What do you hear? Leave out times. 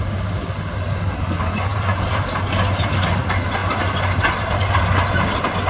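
Heavy diesel earthmoving machinery running: a steady low engine hum with scattered light clicks and rattles.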